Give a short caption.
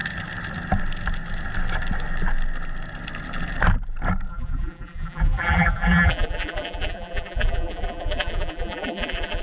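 Underwater sound through an action camera's housing: a steady water hiss with a constant low drone and a higher steady whine.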